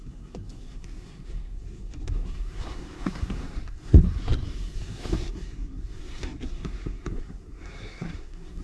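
Handling noises inside a pickup camper shell: knocks, clicks and rustling as a person shifts on the bed and works at the shell's window, with one heavy thump about four seconds in.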